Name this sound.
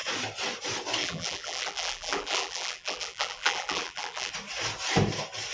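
plaster mixing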